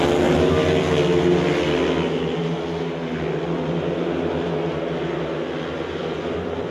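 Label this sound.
motorcycle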